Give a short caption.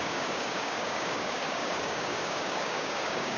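Flooded river water pouring steadily over a weir.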